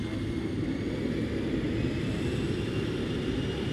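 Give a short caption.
Cirrus Vision SF50 single-engine personal jet taxiing, its turbofan running with a steady rumble and a high whine that slowly rises in pitch and grows a little louder.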